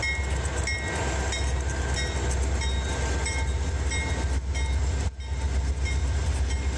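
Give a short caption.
Diesel freight locomotive horn sounding a multi-note chord in four blasts for a grade crossing.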